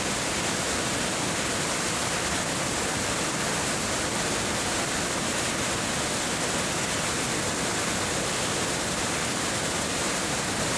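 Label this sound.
creek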